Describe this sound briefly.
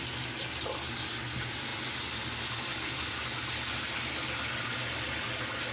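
Bathroom sink tap running, with water pouring into the basin.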